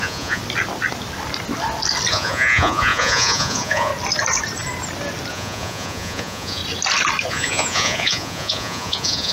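Mallard ducks quacking and calling in scattered short bursts, busiest about one and a half seconds in and again about six and a half seconds in.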